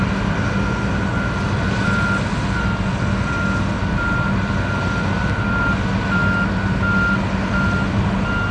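Backup alarm on heavy construction equipment beeping steadily, about three beeps every two seconds, over the steady drone of diesel engines running.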